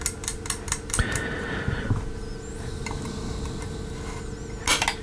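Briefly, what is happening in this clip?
Small metal clicks and taps as M3 nuts and screws are worked onto a printed-circuit-board antenna baseplate by hand and with pliers.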